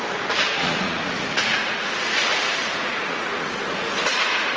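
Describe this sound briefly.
Ice hockey play on the rink: skate blades scraping and hissing across the ice, with a few sharp clacks of sticks and puck.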